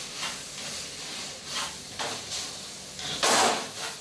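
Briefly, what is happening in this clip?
A ladle scraping and knocking against a kadai as cauliflower and potato curry is stirred to mix in sauce, over a faint sizzle from the pan.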